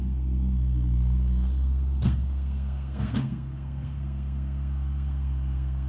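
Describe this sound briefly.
Bobcat S175 skid-steer loader's diesel engine running under load as it works its bucket, its drone swelling and easing.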